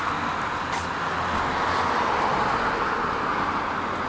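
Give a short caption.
Tram running along the track.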